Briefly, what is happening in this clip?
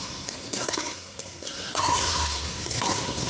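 Pickleball paddles hitting a hollow plastic ball back and forth in a doubles rally.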